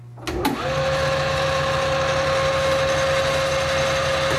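Hardinge HLV-H precision toolroom lathe starting up: a clunk about half a second in, then the spindle drive and headstock gearing running with a steady whine.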